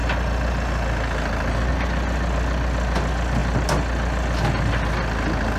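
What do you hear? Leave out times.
Tractor diesel engine running steadily under a front-loader log grapple at work, with scattered sharp clanks and knocks from the grapple and log.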